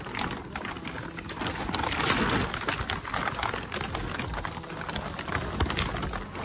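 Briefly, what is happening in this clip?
Heavy rain falling, a dense hiss with many separate drop impacts.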